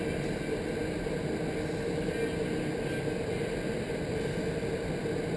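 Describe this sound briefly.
Vertical wind tunnel running at flying speed: a steady rush of air from the tunnel's fans with a constant hum underneath.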